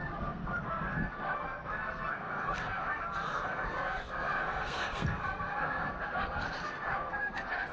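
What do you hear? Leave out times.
A large flock of Canada geese honking continuously, many calls overlapping at once.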